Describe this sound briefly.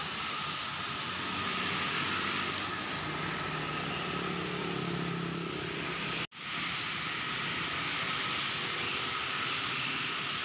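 Steady highway traffic on a wet road: motorcycles, cars and buses driving past, their engines over the hiss of tyres on wet pavement.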